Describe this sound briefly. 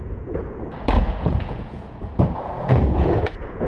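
Skateboard rolling on a ramp with a rumble of wheels, broken by several sharp clacks and thuds as the board and trucks hit the ramp during a frontside flip attempt.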